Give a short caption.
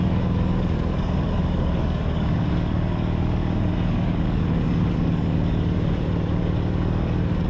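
Harley-Davidson Sportster 1200 Custom's air-cooled V-twin engine running under way at a steady cruise.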